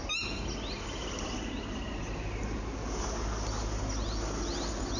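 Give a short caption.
Ruddy-breasted crake giving short, sharp single "kyo" calls.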